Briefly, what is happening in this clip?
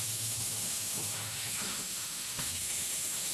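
Kitchen tap running in a stainless steel sink, a steady hiss of water splashing over raw mackerel on a plate as a hand rubs them clean.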